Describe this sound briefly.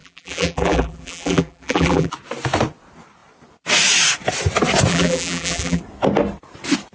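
Hands handling hard plastic storage boxes and organizers, a run of sharp clicks, taps and knocks as the pieces are set in place.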